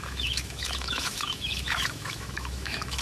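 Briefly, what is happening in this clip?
Hands sloshing and splashing through shallow muddy water while picking out mud snails, with irregular sharp clicks and knocks throughout.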